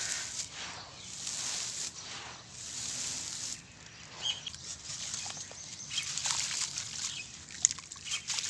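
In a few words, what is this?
wet sand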